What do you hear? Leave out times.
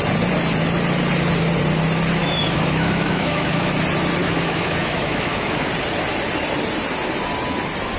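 Steady rushing of a small stream.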